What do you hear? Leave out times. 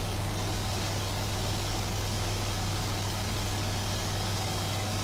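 Helicopter engine and rotors in flight, heard from inside the cabin: a loud, unbroken drone with a strong low hum.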